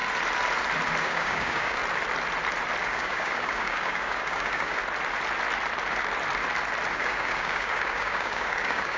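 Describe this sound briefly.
Studio audience applauding.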